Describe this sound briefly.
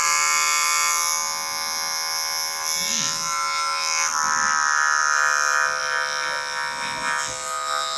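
Electric hair clipper buzzing steadily as it trims short hair at the back of the head and neck.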